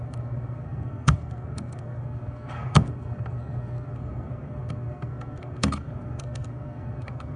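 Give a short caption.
A utility knife snapping through wooden toothpick pegs as they are trimmed flush against a plywood model part.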